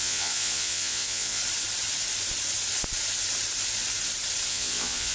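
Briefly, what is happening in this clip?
Sliced onion, capsicum, tomato and cabbage sizzling in a little hot oil in a metal kadhai as they are stirred with a spatula, being lightly roasted.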